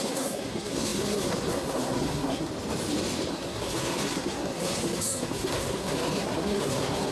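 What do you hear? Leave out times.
Freight train cars rolling past close by: a steady rumble of steel wheels on the rails with a rapid, irregular clicking and clacking as the wheels cross the rail joints.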